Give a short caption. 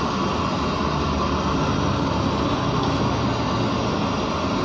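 Gas stove burner running with a steady, rather noisy rushing sound under a pot of broth.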